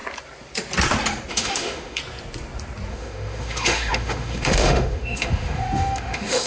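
Handling noise from a handheld camera carried against the body while moving: scattered clicks and knocks with a low rumble, and one loud thump about four and a half seconds in.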